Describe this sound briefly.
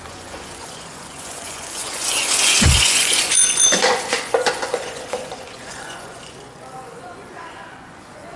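Low ambience with faint voices.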